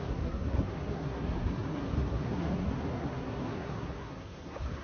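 Ocean surf washing up the shore, a steady rushing hiss, with wind rumbling on the microphone.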